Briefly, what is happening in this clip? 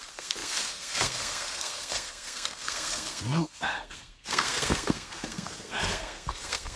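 Plastic rubbish bags rustling and crinkling as gloved hands lift them and pull them open, in irregular bursts, with a few brief murmured voice sounds.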